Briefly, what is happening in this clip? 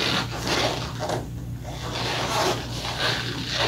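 Rustling and scuffing of clothing as a person moves and adjusts an outfit, in several short, irregular bursts over a faint steady hum.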